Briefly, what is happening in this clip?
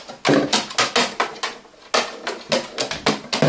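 A carrion crow handling a cardboard tube: irregular taps, knocks and scrapes of its beak and the tube on the cardboard and the wooden perch board.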